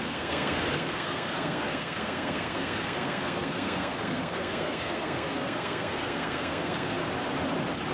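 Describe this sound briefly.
Heavy rain falling steadily: a dense, even hiss.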